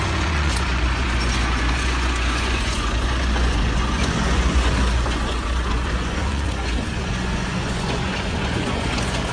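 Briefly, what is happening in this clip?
Mitsubishi Pajero Sport SUV driving slowly over grassy off-road ground.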